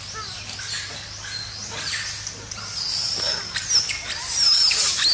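Macaques squealing and screeching: short high-pitched calls that sweep up and down, coming thicker and louder over the last two seconds as the monkeys run.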